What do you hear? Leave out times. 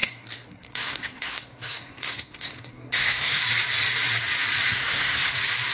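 Plastic candy containers and small toys handled by hand, with light clicks and rattles.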